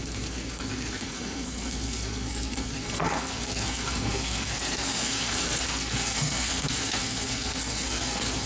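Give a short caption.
Broccoli and red peppers sizzling steadily in hot olive oil in a frying pan, stirred with a spatula.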